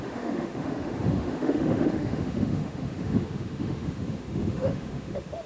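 Snow shovel blade scraping steadily over packed snow and ice as it is dragged along carrying two small children. Footsteps crunch alongside it.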